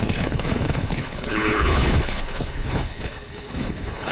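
A yak lowing, one bending call about one and a half seconds in and another starting near the end, during a wolf attack. Steady low rumbling and scuffling noise runs under the calls.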